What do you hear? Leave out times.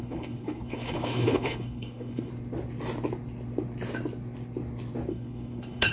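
Chopsticks and a spoon clicking and scraping against bowls during eating.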